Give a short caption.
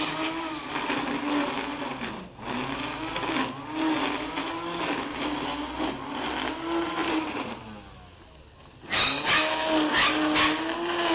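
Electric grass trimmer's motor running with a wavering whine.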